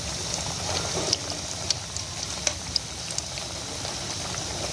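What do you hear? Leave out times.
Batter-coated potato slices deep-frying in hot ghee in a metal kadhai, nearly cooked: a steady bubbling sizzle. Short light clicks and scrapes come from a wire-mesh spider strainer knocking the pan as the tikkis are stirred.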